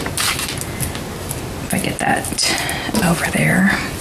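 Paper sticker strips and sheets being handled and pressed onto a planner page: light rustling and small clicks and taps. A brief murmured voice comes twice, in the middle and near the end.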